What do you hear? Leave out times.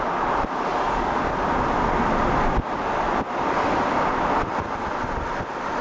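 Car driving at speed.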